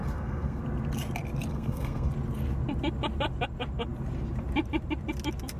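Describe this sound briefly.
Steady road and engine rumble inside the cabin of a moving car.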